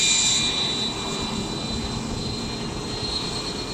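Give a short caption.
Wren 44i gas turbine in an RC helicopter running with a steady high-pitched whine throughout.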